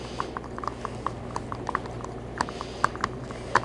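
Light, irregular clicks and taps, several a second, with a couple of sharper ones near the end, from small objects being handled at a worktable, over a faint steady room hum.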